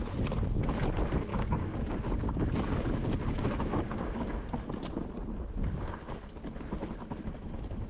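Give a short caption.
Titanium hardtail mountain bike riding fast down dirt singletrack: wind rushing over the camera's microphone and the tyres rolling on the dirt, with frequent clicks and knocks as the bike rattles over bumps.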